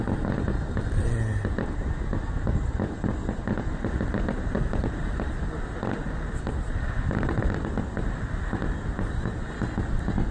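Aerial fireworks display: a continuous rapid barrage of crackling pops and bangs from shells bursting overhead.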